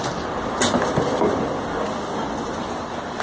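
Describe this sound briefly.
Scattered light clicks and knocks of tools being picked up and handled, a dozen or so short sharp taps with no steady rhythm.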